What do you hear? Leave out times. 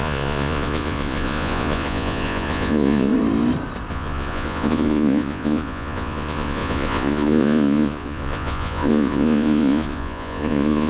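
Off-road dirt bike engine revving hard and dropping back again and again as it is ridden over a trail.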